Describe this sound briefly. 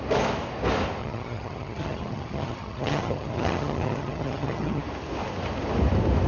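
Hong Kong double-decker electric tram running along street track, heard from on board: steady rumble and rattle, with the wheels knocking sharply over rail joints and points several times, often in pairs.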